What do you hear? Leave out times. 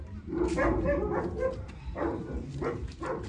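A dog barking repeatedly.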